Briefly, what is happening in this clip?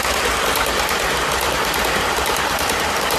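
Model railway locomotive running on track and hauling a train of metal hopper wagons: a steady running whirr with many small clicks of the wheels over the rail joints.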